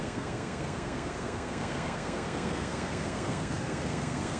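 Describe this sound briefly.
Ocean surf washing in over sand and around rocks: a steady rush of breaking waves that swells and eases slowly.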